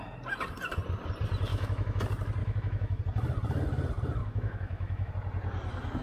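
Kawasaki ER-6n's 650 cc parallel-twin engine running with a fast, even low pulse. It gets much louder about half a second in as the motorcycle moves off.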